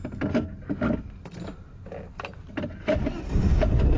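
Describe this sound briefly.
Classic car engine running on one of its first runs after sitting seven years.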